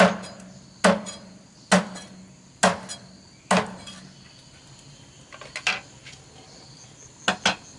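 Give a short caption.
Meat cleaver chopping cooked meat on the bone on a thick wooden chopping block.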